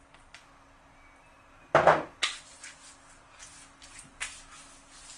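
Hand-handling noises while moisturising after a shave: a loud, short rub about two seconds in and a second just after, then soft rustles and light clicks.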